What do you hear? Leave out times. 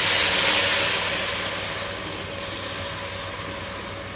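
Hot water poured into a pot of hot roasted vegetables and masala: a steel spoon clinks against the pot.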